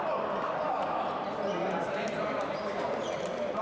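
Several players' voices talking and calling, echoing in an indoor sports hall, with scattered sharp thuds of a handball bouncing on the court floor.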